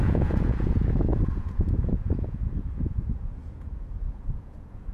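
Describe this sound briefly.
A manual wheelchair rolls slowly up a concrete sidewalk, with a steady low rumble on the microphone and scattered clicks and knocks.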